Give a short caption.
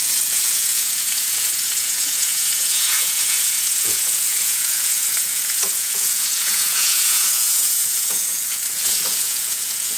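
Floured yellow belly fillets sizzling steadily in hot olive oil in a frying pan, with scattered scrapes and knocks of a spatula against the pan as the fillets are flipped.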